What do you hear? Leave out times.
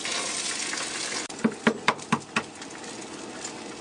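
A frying pan sizzling on a propane camp stove, with a metal utensil tapping and scraping the pan.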